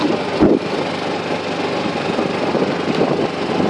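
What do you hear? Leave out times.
Golf cart driving along, its running noise steady with frequent knocks and rattles as it goes over the ground.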